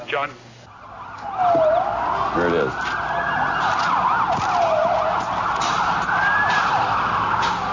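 Several emergency vehicle sirens wailing together, starting about half a second in. Each sweeps slowly up and down in pitch, and the overlapping wails cross one another.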